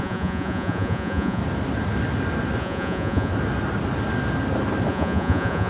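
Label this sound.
diesel locomotive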